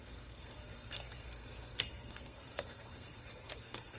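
Fingers pressing potting soil down around a freshly potted cutting in a plastic nursery pot, giving a few light, sharp ticks about a second apart over a low steady hum.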